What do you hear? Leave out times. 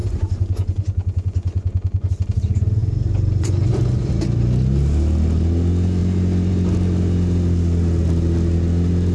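Polaris Ranger 570 Crew side-by-side's single-cylinder engine running as it plows snow.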